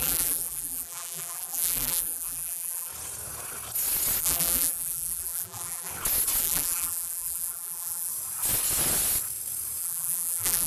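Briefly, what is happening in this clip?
Microwaterjet abrasive waterjet cutting a thin stainless steel sheet: a loud, high hiss of the jet.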